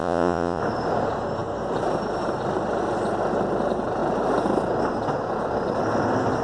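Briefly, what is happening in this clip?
City bus's diesel engine and running noise heard from inside the moving bus.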